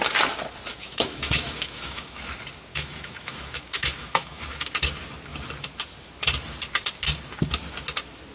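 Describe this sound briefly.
Hand brayer rolled back and forth through wet acrylic paint on a gel printing plate.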